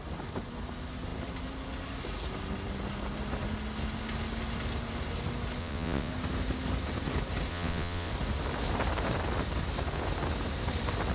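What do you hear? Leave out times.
BMW M2 Competition's twin-turbo inline-six engine under load on track. Its note climbs in pitch several times and drops back between pulls, over a constant heavy rumble of road and wind noise.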